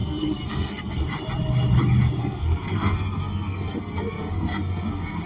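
Inside an ENC Axess BRT city bus: a steady low drone from its Cummins Westport L9N natural-gas engine and Voith automatic transmission, strongest about one and a half seconds in. Scattered clicks and rattles from the cabin fittings sound over it.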